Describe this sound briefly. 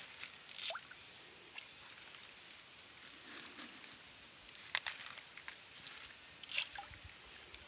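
A steady, high-pitched drone of insects in the surrounding woodland, unbroken throughout, with scattered faint clicks and rustles.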